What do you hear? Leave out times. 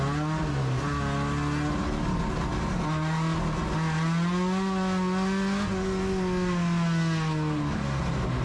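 Chevrolet Caravan's carbureted four-cylinder engine at racing speed, heard from inside the car. It revs up and lets off in turn, its pitch climbing and falling several times.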